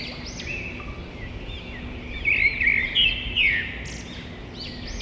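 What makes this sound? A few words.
birds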